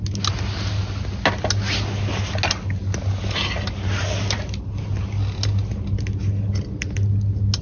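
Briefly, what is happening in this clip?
Close eating sounds: chewing with small scattered clicks, over a steady low hum.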